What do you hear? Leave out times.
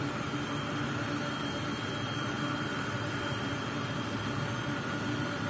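Jet airliner engines running at idle: a steady rushing noise with a few constant whining tones.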